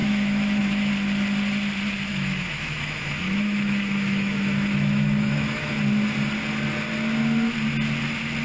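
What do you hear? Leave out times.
Car engine heard from a camera mounted on the car, running hard while driving, its pitch stepping up and falling back several times with gear changes and lifts, over a steady rushing noise.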